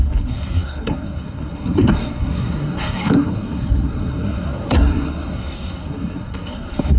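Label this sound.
car interior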